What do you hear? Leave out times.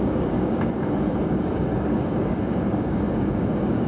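Steady engine and airflow noise of an Airbus A321neo on final approach, heard from inside the cabin over the wing: a constant low drone that does not change.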